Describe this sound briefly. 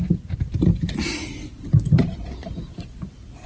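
Scattered light knocks and rubbing as wooden parts and a plastic glue bottle are handled on a workbench while glue is squeezed into drilled holes.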